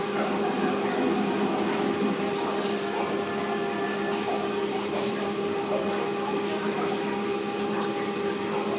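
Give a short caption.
Underwater treadmill running with a steady motor hum and a high, constant whine, water churning in the tank as the dog walks.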